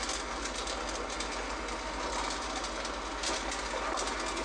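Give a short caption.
West Bend Stir Crazy popcorn popper running: its motor turns the stirring rod, which sweeps unpopped kernels around the heating plate with a steady clattering rattle over a low hum, and a couple of louder clicks. The kernels are still heating up and have not begun to pop.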